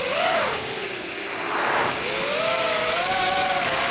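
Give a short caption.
Racing quadcopter's brushless motors and propellers, heard from the onboard camera.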